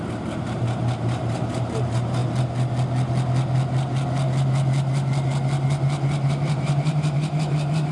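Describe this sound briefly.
Turbocharged engine of a John Deere pulling tractor, holding a steady note.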